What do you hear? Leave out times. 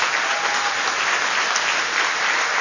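Audience applauding steadily.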